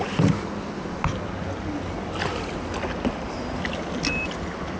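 A hooked perch splashing at the water's surface as it is played on rod and reel, with sharp clicks and knocks from the tackle; the loudest is a single sharp click about a second in.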